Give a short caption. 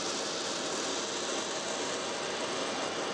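Volcanic steam vent (fumarole) at Kamojang crater jetting pressurised steam with a loud, steady rushing hiss that sounds like a train.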